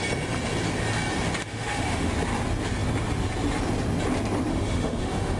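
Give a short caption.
Loaded freight hopper cars rolling slowly along the track during switching, their wheels rumbling and clicking on the rails, under a steady low hum from a diesel locomotive's engine.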